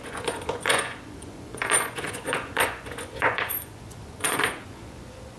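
Small steel hex bolts, lock washers and keys clinking as they are handled and set down one by one on a hard surface: a run of light metallic clicks and chinks with a brief high ring, stopping about four and a half seconds in.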